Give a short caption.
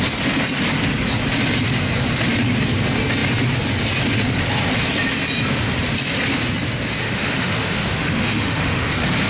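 Double-stack intermodal freight train's container well cars rolling past close by: a steady, loud rumble of steel wheels on rail, with irregular clicking as the wheels pass over rail joints.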